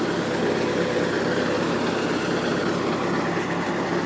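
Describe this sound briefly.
Argo amphibious ATV's engine running steadily.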